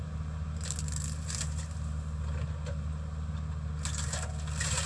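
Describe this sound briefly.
Kubota mini excavator's diesel engine running steadily while its Rockhound 40EX hydraulic flail mulcher head spins and shreds brush and weeds.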